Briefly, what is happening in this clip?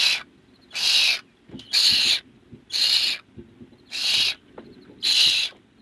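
Barn owl nestlings giving their hissing food-begging "snore" calls.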